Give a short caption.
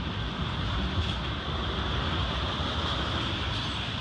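BNSF freight train's tank cars and boxcars rolling past at close range: a steady rumble and clatter of steel wheels on rail.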